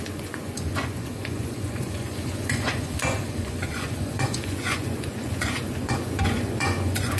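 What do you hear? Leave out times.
Chopped onion and garlic sizzling as they sauté in a nonstick frying pan, stirred with a metal slotted spatula that clicks and scrapes against the pan. The garlic is not yet browned.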